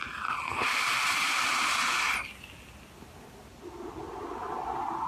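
Vaping on an e-cigarette: a couple of small clicks, then a loud airy hiss for about a second and a half as vapour is drawn through the atomizer, and near the end a softer, rising exhale that blows out a thick cloud of vapour.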